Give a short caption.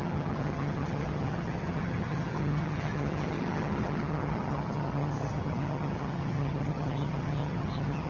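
Portable generator engine running at a steady speed, a constant low hum.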